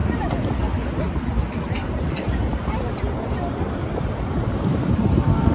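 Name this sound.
ferry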